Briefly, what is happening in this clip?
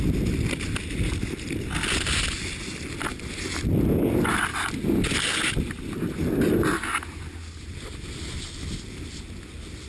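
Snowboard sliding through deep powder.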